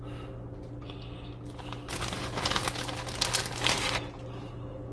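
Clear plastic bag of shredded mozzarella crinkling as a hand digs cheese out of it, loudest from about two to four seconds in, over a steady low hum.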